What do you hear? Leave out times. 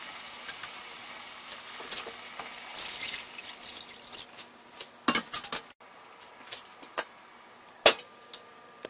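Braising liquid sizzling and simmering around beef in a metal wok, with scattered sharp clinks of metal utensils against the wok.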